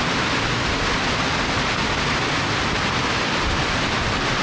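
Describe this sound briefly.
A narrow waterfall and the small cascade below it, giving a steady, even rush of falling water.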